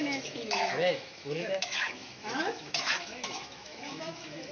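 Metal spoons and utensils clinking and scraping against steel dishes and pots, with several sharp clinks.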